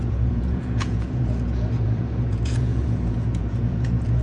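Magazine paper being cut with scissors and handled: a few short, crisp snips about a second and a half apart, over a steady low hum.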